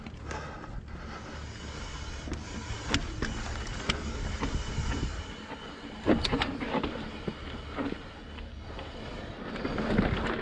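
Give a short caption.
Mountain bike rolling over rough rock, its tyres rumbling and the frame and chain rattling, with sharp knocks over bumps and drops.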